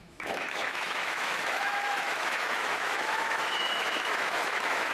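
Audience applauding, starting abruptly about half a second in and holding steady.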